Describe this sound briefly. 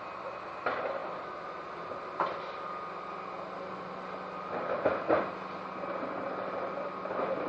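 Mercedes refuse collection truck with a Dennis Eagle Olympus body running at a steady hum while blue wheelie bins are collected.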